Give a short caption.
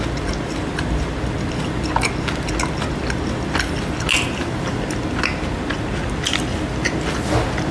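A person eating close to the microphone: chewing, with sharp clicks and taps scattered irregularly throughout from wooden chopsticks working in a plastic bowl.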